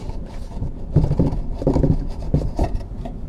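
A cardboard pen box being handled, its printed outer sleeve sliding off the inner box: card rubbing and scraping, with several soft knocks between about one and three seconds in.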